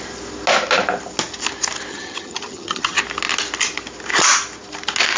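Stiff clear plastic retail packaging being handled and opened, crinkling with scattered clicks, as a phone case is slid out of it. There is a louder rustle about four seconds in.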